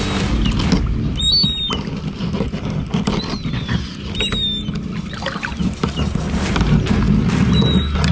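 A filleting knife slicing and scraping along a fish's rib bones, with small clicks and scrapes of the blade on the bones and the board. A bird chirps briefly a few times.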